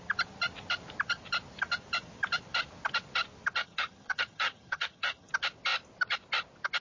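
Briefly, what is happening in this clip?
Caged decoy red-legged partridge calling.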